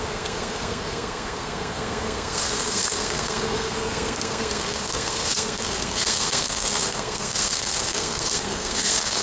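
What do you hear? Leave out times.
Bees buzzing among flowering raspberry canes, a steady hum while they work the blossoms. Irregular hissy rustles come and go over it.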